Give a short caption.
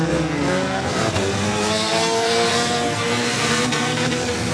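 Several demolition derby cars' engines running at once, each revving up and down over the others.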